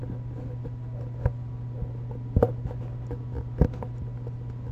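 A steady low hum with four light knocks, about one every second or so.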